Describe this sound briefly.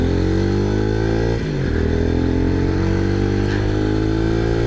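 X-Pro X24 motorcycle engine accelerating hard.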